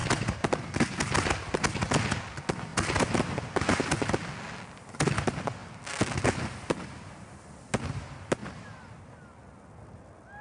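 Fireworks display: aerial shells going off in rapid volleys of sharp bangs for about five seconds, then a few single bangs, dying away near the end.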